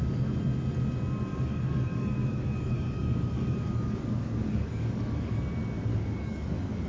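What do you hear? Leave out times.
Dornier 328 engines droning in the cabin on final approach, their tones slowly falling in pitch.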